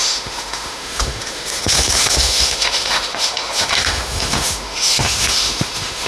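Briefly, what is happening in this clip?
Paper pages of a thick court case file being turned and handled, rustling with scattered irregular taps and knocks.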